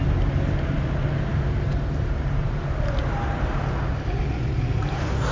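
Steady low rumble of a Citroën minivan taxi driving in city traffic, heard from inside the cabin, with a brief rush of noise about five seconds in.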